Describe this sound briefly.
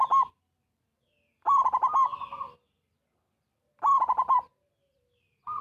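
Zebra dove (perkutut) cooing.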